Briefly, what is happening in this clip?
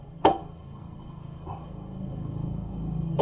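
Metal tool clicks and knocks while a motorcycle fuel tank is being fastened.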